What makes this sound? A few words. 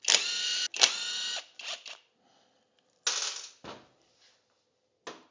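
impact driver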